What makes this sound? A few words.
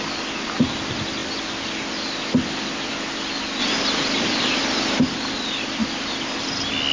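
songbird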